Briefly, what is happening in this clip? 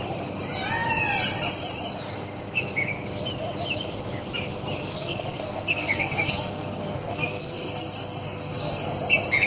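Outdoor ambience of many short bird chirps and calls, scattered irregularly, over a faint steady hiss.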